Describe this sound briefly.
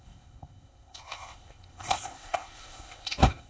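Scattered sharp clicks and knocks of small parts, with light rustling, as a trigger board and its cable are handled and fitted into an airsoft rifle's lower receiver.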